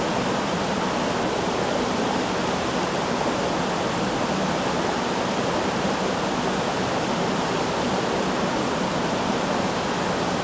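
Steady rush of running water over rocks, an even hiss with no pauses or changes.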